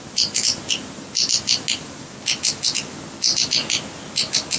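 Pentel Clic retractable eraser's push-button ratchet giving little clicks as it is pressed. The clicks come in quick runs of three to five, about once a second.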